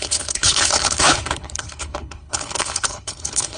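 Foil wrapper of a Bowman baseball card pack being torn open and crinkled, loudest in two rips about half a second in and a second in, then lighter crinkling as the cards are pulled out.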